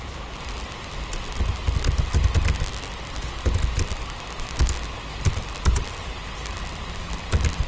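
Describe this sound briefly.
Typing on a computer keyboard: bursts of key clicks and thumps, with short pauses between, over a steady hiss.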